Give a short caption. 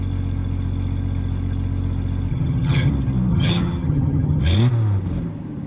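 1998 Jeep Cherokee's 4.0-litre inline-six started and run through a Flowmaster Super 44 muffler and high-flow catalytic converter.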